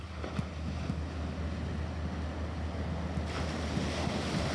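Small ocean waves breaking and washing up a sandy beach, the hiss of the surf growing louder about three seconds in, with wind buffeting the microphone as a steady low rumble.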